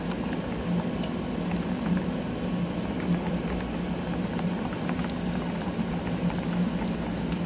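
Wire whisk stirring thin puto batter in a bowl: a steady wet swishing with faint light clicks, over a steady low hum.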